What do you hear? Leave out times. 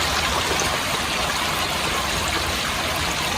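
Shallow creek rippling steadily over flat rock ledges.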